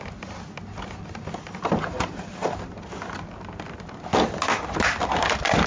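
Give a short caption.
A cardboard toy box being handled and opened by hand: irregular taps and thumps of the cardboard on a table, with scraping and crinkling bursts.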